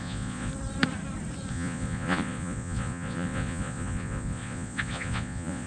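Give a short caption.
A fly buzzing close by, on and off, its pitch wavering as it moves around, with a few sharp clicks.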